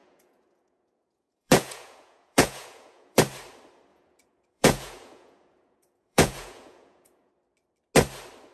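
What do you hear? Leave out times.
A Chinese Type 56 SKS semi-automatic rifle firing 7.62x39 mm rounds.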